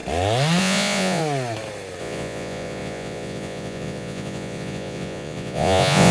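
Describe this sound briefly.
Ported Dolmar 116si two-stroke chainsaw with a 25-inch bar running in a large log, its revs repeatedly climbing and falling back in short bursts, with two longer spells held at high revs. The owner suspects a fouling spark plug or a fuelling problem behind its uneven running.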